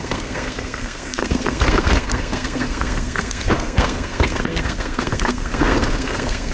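Mountain bike riding down a loose dirt trail: tyres crunching and skidding over dirt and rocks, with frequent sharp knocks and rattles as the bike hits bumps.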